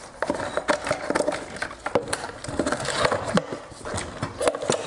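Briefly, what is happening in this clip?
Plastic headlight housing and its wire harness being handled: repeated clicks, knocks and rustling as the harness is worked free of the plastic tabs that hold it in.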